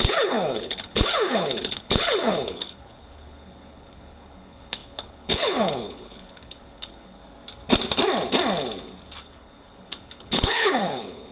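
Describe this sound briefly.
Handheld power ratchet run in short bursts, each whir falling in pitch as it winds down, backing out the valve-body bolts of a Toyota U660E automatic transmission.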